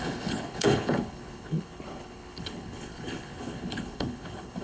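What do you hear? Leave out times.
Collet being unscrewed by hand from the locked spindle nose of a stopped Hardinge lathe: faint, irregular metallic clicks and scrapes.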